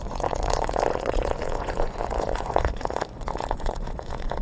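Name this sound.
food pouch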